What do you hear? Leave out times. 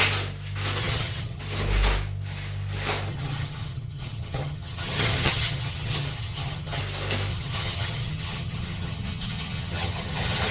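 Packaging being unwrapped and handled: irregular rustling, over a steady low hum.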